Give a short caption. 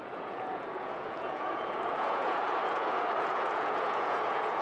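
Stadium crowd cheering in two swells.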